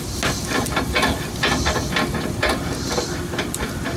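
Wood fire crackling: irregular sharp pops and clicks, several a second at times, with one much louder snap about half a second in.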